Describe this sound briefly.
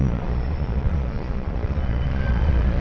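Street traffic noise: vehicles passing with a steady low rumble.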